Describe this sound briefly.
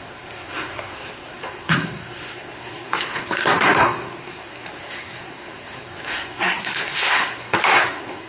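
Corded electric drill with a hole saw cutting through a flattened PVC pipe plate.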